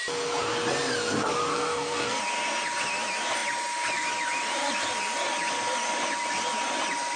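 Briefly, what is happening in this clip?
Numatic cylinder vacuum cleaner running with its Airo Brush floor head pushed over carpet.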